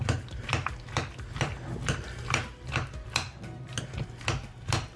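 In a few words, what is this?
fork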